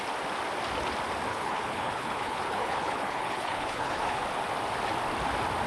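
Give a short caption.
Shallow, fast river water rushing over rocks in a riffle: a steady, even rush.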